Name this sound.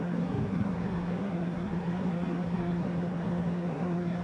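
siren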